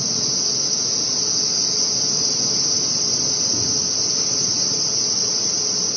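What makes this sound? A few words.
cicadas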